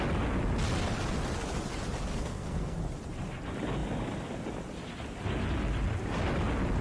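Thunderstorm: steady rain under loud rolling thunder, with a fresh thunderclap at the start and another about five seconds in.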